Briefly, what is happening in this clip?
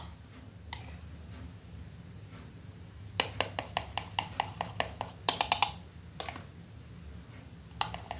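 Metal palette knife clicking and scraping against a plastic paint palette as acrylic paint is stirred in its wells.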